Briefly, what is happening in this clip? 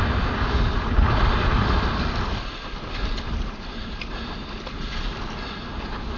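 Wind buffeting the microphone, with water sloshing and splashing as a paddle strokes and a stand-up paddleboard moves through small swells.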